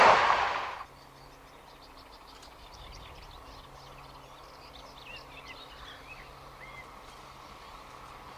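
A passing regional train's rumble fading away and cutting off about a second in. After that comes quiet countryside, with birds chirping now and then and a faint steady low hum.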